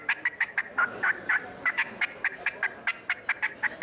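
Gooserbat Double Fit latex diaphragm turkey call, mouth-blown, cutting: a rapid run of short, sharp hen-turkey notes at about five or six a second, with a couple of brief pauses.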